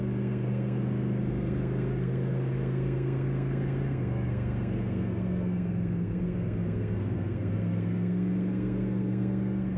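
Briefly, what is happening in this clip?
A race car's engine heard from inside its cockpit, running loud and steady.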